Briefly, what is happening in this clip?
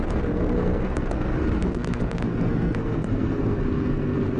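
Ducati superbike with a Termignoni exhaust running at a steady cruise from the rider's seat, its pitch slowly sagging and rising again, with frequent sharp pops and crackles from the exhaust. Wind rushes over the microphone.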